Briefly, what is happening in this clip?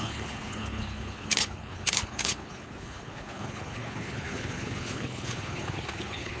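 Road traffic: the engines of passing vehicles, motorcycles among them.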